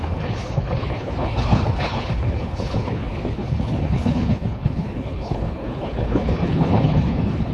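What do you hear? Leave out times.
Passenger train running, heard from an open coach doorway: wheels clattering steadily over rail joints.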